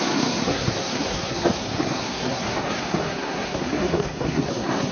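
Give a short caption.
Surf breaking and washing up over a beach of small rounded pebbles, a steady rush of sea noise, with wind buffeting the microphone.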